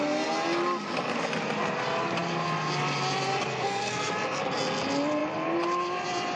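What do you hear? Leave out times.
Single-seater racing car engines accelerating away, each note climbing in pitch and dropping back at a gearshift, several cars one after another, over a steady hiss of spray from the wet track.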